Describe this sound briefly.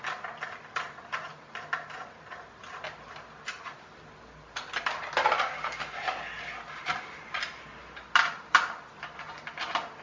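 Small screwdriver turning screws out of a plastic toy car's chassis, with irregular clicks and taps as plastic parts and small screws are handled on a table.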